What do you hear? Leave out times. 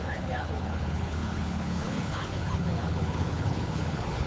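Steady low rumble of street traffic, with indistinct voices in the background.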